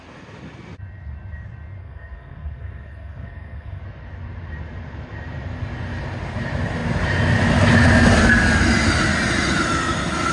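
Amtrak passenger train led by a Siemens Charger diesel locomotive approaching and passing at speed. The wheels on rail and the engine grow louder to a peak about eight seconds in, with a high whine that falls in pitch as the train goes by. The first second is the rumble of a receding freight train, cut off abruptly.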